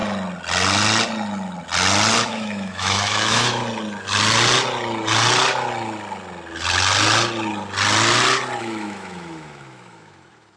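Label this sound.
diesel engine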